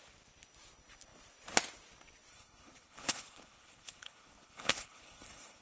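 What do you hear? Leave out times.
A large Busse custom knife chopping into standing saplings.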